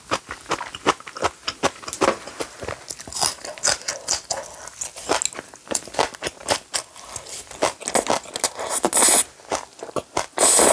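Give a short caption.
Close-miked chewing and crunching on spicy kimchi.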